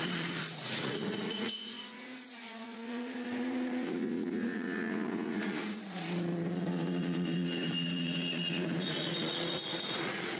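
Several motorcycles ride past one after another, their engines rising and falling in pitch as each one approaches and passes.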